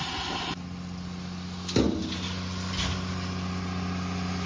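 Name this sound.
dump truck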